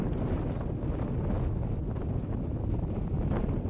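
Wind buffeting the microphone of an action camera mounted on the outside of the car, a steady, fairly loud rumble.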